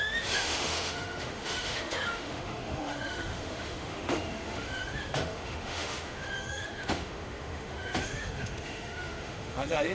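Freight train of covered hopper cars rolling past close by: a steady rumble of wheels on rail, broken by short, recurring high squeals from the wheels and a few sharp clicks. The squeal is put down by an onlooker to a noisy wheel bearing.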